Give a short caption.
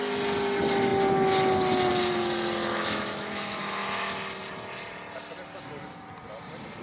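The 250cc Moki five-cylinder radial engine of a large-scale RC P-47 Razorback, turning a four-bladed propeller, running in flight.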